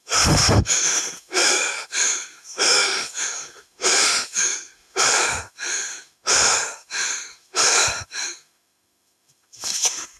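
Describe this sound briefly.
A person breathing hard close to the microphone.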